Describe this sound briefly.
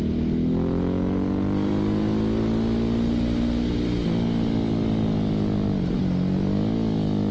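Ducati Hypermotard 1100's L-twin engine under way, its revs climbing and dropping again and again through the gears.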